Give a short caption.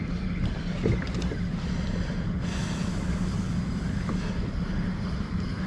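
Steady wind buffeting the microphone, with water moving around a kayak on open sea.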